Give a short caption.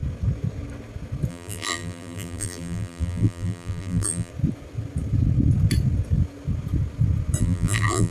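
Metal fork clinking and scraping against a plate of pancit noodles.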